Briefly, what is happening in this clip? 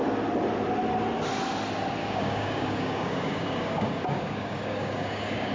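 JR East GV-E400 series diesel-electric railcar pulling out of the station, its diesel engine running steadily under the rumble and hiss of wheels on rails.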